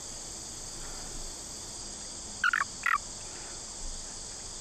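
American toad chirping twice in short bursts, about two and a half and three seconds in: the release call it gives when held with light pressure. A steady hum of insects runs underneath.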